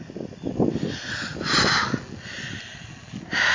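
A person breathing close to the microphone, two soft audible breaths about two seconds apart, over a low rustle of wind and handling on the mic.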